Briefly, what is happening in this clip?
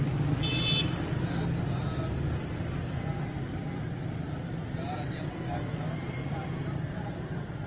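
Busy bazaar street traffic: motorcycles and motor rickshaws running and passing, with people's voices in the background.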